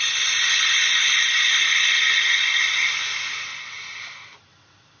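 Long inhale through a Vapeston Maganus DVC sub-ohm tank: a steady airy hiss of air drawn through its wide-open airflow, tapering off and stopping about four and a half seconds in.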